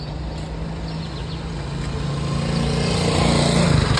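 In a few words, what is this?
vehicle engine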